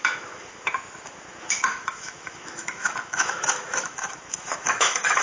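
Screwdriver clicking, tapping and scraping against the metal terminal block inside a service fuse holder as it is worked loose: irregular light clicks, sparse at first and busier in the second half.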